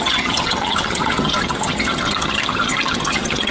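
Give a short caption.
Hot rendered beef tallow dripping and trickling through a small wire-mesh strainer into a stainless steel bowl.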